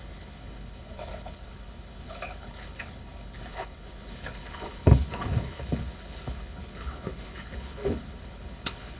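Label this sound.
room tone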